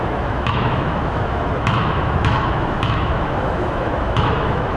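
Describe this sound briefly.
Basketball bouncing on a gym floor: five sharp, echoing bounces at uneven intervals, over a steady background noise.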